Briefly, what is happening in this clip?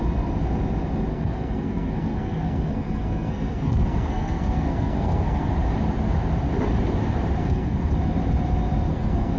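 Interior running noise of a JR West 223 series 0 electric multiple unit with Toshiba GTO inverter control, heard in motor car KuMoHa 223-3. The wheels rumble steadily on the rails under a steady whine from the traction equipment.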